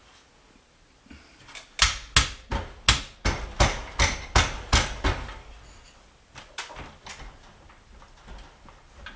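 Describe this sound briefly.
Sharp knocks from the folding attic ladder's hardware being worked into alignment.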